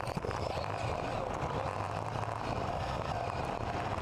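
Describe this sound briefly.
Onboard sound of a mini RC racing car driving flat out.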